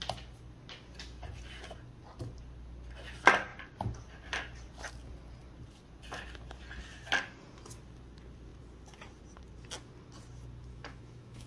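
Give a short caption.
Scattered light clicks and taps from painting pumpkins: paintbrushes knocking against a plastic palette and the pumpkin.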